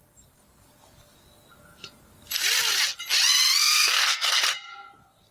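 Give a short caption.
Cordless power driver running a square-drive screw into an aluminum railing end bracket.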